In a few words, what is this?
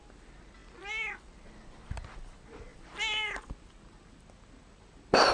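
cat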